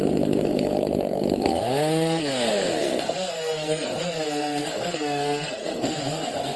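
Stihl chainsaw bucking a small log into rounds: running at full throttle through the cut for about two seconds, then the engine revs up and drops back about five times as it cuts and comes off the throttle.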